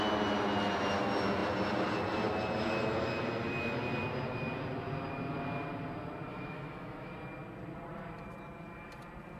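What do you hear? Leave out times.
A Bombardier CRJ200 jet climbing out after takeoff and passing overhead.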